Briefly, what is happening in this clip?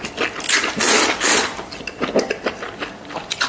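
Close-up eating sounds: several loud slurps as strips of shredded beef tripe and omasum are sucked up from spicy broth, with crisp crunching chews in between.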